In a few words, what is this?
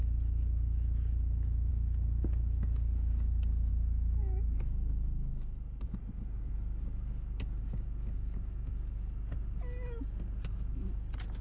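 car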